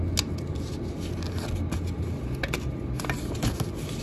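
Stiff paper Christmas card being handled and flipped open on a cloth-covered table: soft paper rustling with a few small, sharp clicks, one just after the start and a cluster in the second half.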